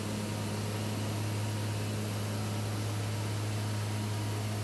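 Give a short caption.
Diamond Products PC-6000EC diamond grinding machine running at work on concrete road pavement, a loud, steady drone with a strong low hum, during a first pass of NGCS (Next Generation Concrete Surface) grinding.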